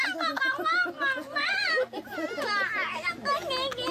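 Children's voices: excited, high-pitched chatter and laughter that swoops up and down in pitch.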